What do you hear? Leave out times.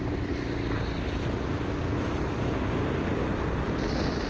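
Racing kart engine running hard, its pitch rising and falling through the corners and straights.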